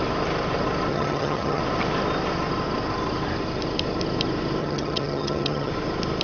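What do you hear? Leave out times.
Steady outdoor night background noise.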